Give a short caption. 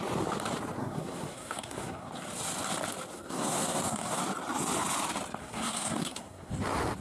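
Slalom skis carving on hard snow: the edges scrape in swells that rise and fall with each turn. Sharp clacks of slalom gate poles being struck and knocked aside are scattered through it.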